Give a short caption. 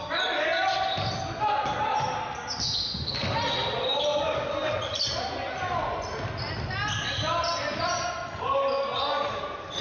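A basketball dribbling and bouncing on a hardwood gym floor during a game, the strikes ringing in a large hall. Players and spectators call out throughout.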